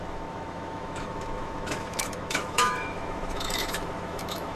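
Sharp metallic clanks and knocks from steel hitch hardware being worked, about two to three seconds in; one clink rings briefly and a short rattle follows. A steady machine hum runs underneath.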